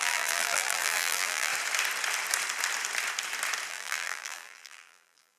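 Congregation applauding: many hands clapping together at a steady level, then dying away over the last second or so before falling silent about five seconds in.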